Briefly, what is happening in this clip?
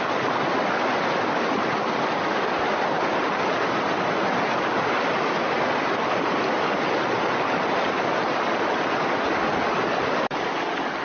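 Shallow river rushing over rocks, a steady wash of water noise.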